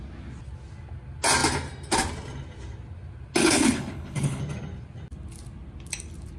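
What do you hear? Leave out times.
Kitchen food-prep sounds: a knife cutting kabocha squash on a plastic cutting board.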